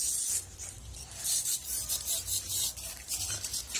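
Sand being scraped and dug with a stick and a small hand hoe: a series of short, rasping scrapes, the strongest right at the start and again about one and a half seconds in.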